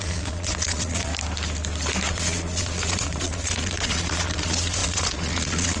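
Paper food wrapper crinkling as it is handled and folded by hand, in quick irregular crackles over a steady low hum.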